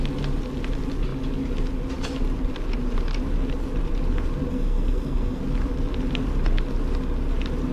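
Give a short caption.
Steady low rumble of a bicycle rolling along a paved path, heard from the rider's camera, with scattered light clicks and rattles.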